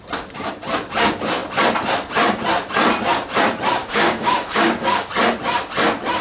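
Classic Porsche 911 rear suspension creaking and rubbing as the body is pushed down and bounced by hand, with no shock absorbers fitted. The creak comes in an even rhythm of about three strokes a second.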